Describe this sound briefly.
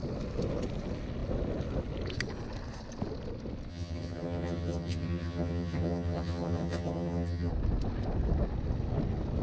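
Wind buffeting an action camera's microphone on a moving mountain bike, over the rumble of tyres on a dirt track, with scattered small clicks and rattles from the bike over bumps.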